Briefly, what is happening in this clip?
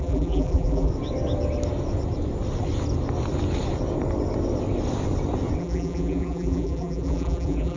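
Outdoor ambience of insects: a steady high-pitched drone and a regularly pulsing chirp, over a constant low rumble.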